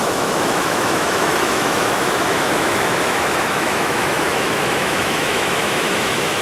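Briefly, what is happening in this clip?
Ocean surf breaking and washing up a sandy beach.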